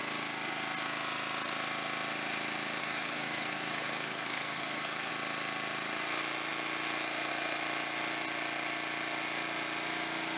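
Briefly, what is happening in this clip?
1995 Briggs & Stratton 12 HP Power Built engine on a Snapper rear-engine rider mower running steadily.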